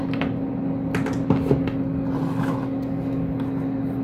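A steady low electrical hum with a few faint, light clicks and taps, mostly in the first couple of seconds.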